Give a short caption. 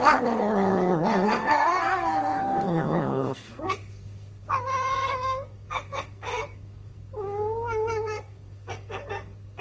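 Domestic cats making strange meows.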